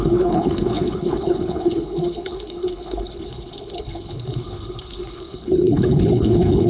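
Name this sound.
scuba bubbles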